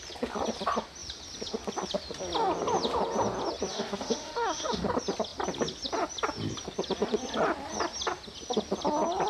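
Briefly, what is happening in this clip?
Free-range chickens clucking around a yard. Short knocks and scrapes come from fish being cleaned and cut on a wooden board.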